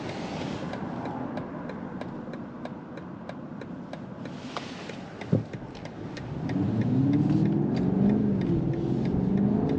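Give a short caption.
BMW X7 M60i's twin-turbo V8 heard from inside the cabin.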